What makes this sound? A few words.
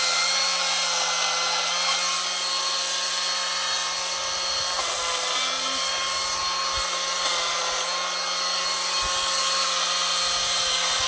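chainsaw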